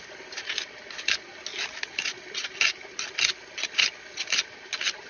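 Pointed steel crevice tool scraping and prying packed dirt and gravel out of a boil hole in bedrock: quick repeated scrapes of metal on rock, about two or three a second.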